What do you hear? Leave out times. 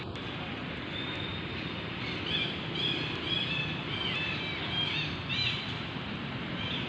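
Outdoor ambience: a steady low noise throughout.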